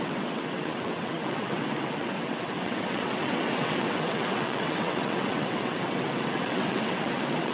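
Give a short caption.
Atlantic surf breaking and washing over rocky shore ledges.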